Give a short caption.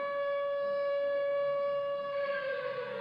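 Siren wailing.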